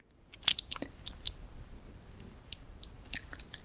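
Close-miked chewing of moist chocolate cake: wet, sticky mouth clicks and smacks, coming in two clusters, about a second in and again near the end.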